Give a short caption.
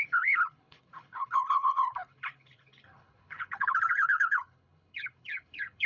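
Kepodang (black-naped oriole) calls: repeated bursts of rapid, harsh chattering notes mixed with rasping calls that slide downward in pitch.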